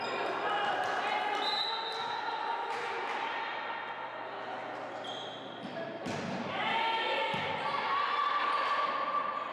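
Indoor volleyball being played in a reverberant gym: players calling out, sneakers squeaking on the hardwood floor, and the ball struck with sharp smacks about two-thirds of the way in and again about a second later.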